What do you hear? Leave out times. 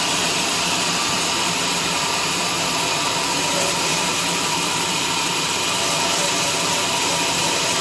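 Large vertical band sawmill running steadily, its blade sawing through jackfruit wood with a constant hissing whine.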